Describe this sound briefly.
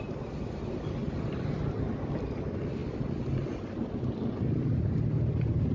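Wind rushing over the microphone of a camera carried on a moving bicycle, with steady road rumble.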